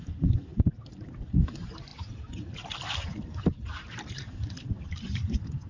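Footsteps sloshing and splashing through shallow water, with irregular low thumps and wind buffeting the microphone.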